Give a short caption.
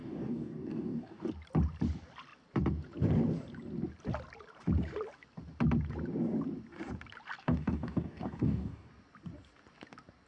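Kayak paddle strokes dipping and splashing in calm lake water.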